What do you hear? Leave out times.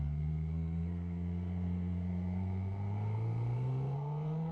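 Suzuki GSX-R 750's inline-four engine idling.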